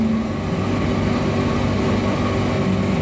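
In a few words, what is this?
ice in glass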